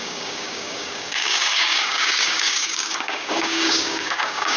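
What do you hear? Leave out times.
A sheet of paper being torn out of a drawing pad.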